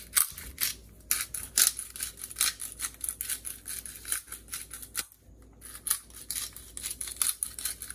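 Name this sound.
pepper mill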